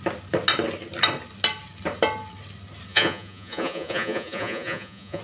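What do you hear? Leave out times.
Steel ladle stirring and scraping an onion, tomato and green chilli masala frying in oil in a metal pot, with repeated scraping strokes over a steady sizzle. The freshly added ginger-garlic paste is being fried until its raw smell goes.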